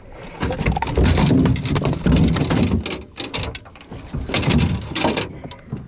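Loud irregular rustling and crackling with many sharp clicks, in a long surge from about half a second in and a second surge near five seconds, dying away before the end.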